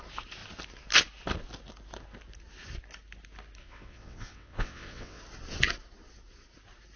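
Footsteps of a person walking on grass and twigs, with rustling and a few sharp crackles, the sharpest about a second in. It grows quieter after about six seconds.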